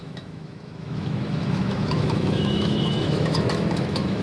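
Metal spatula scraping and clinking in a wok as chopped garlic fries in oil, with a few sharp clinks near the end as beaten egg is poured in from a steel bowl. A steady low hum runs underneath.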